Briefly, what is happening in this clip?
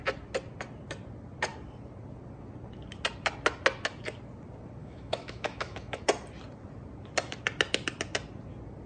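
Repeated smacking kisses on a small dog's head, short sharp lip clicks coming in bursts: a few spaced ones.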